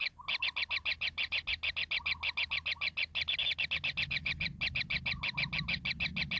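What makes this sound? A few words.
kingfisher chick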